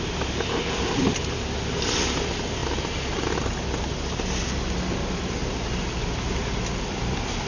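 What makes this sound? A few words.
truck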